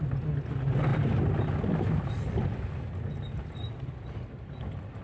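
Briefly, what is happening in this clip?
Car engine and road noise heard from inside the cabin as it drives up a hill road, a steady low hum.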